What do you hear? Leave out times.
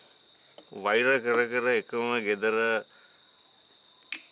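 Crickets chirping steadily, a thin high trill with a pulsing chirp over it. A voice speaks four short phrases over them.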